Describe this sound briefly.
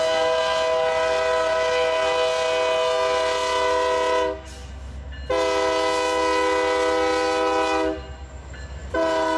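Norfolk Southern diesel locomotives sounding their multi-note air horn in the grade-crossing pattern of long, long, short, long.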